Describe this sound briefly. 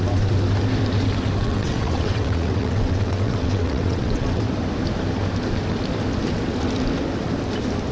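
Indoor swimming pool ambience: a steady low hum under a wash of water noise.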